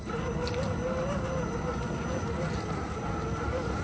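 Small electric motor and gearbox of an RC crawler whining steadily, its pitch wavering slightly as the truck drives.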